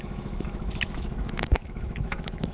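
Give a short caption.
Small engine of a motorized outrigger boat running steadily as the boat moves over the sea.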